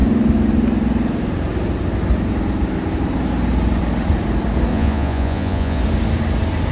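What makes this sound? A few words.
road traffic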